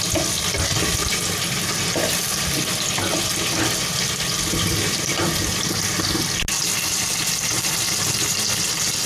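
Pumpkin slices sizzling in hot oil in a nonstick wok: a steady frying hiss with fine crackle, and a spatula scraping now and then as the slices are turned. The sound drops out for an instant about six and a half seconds in.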